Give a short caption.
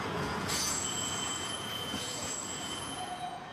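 Manchester Metrolink M5000 light-rail trams.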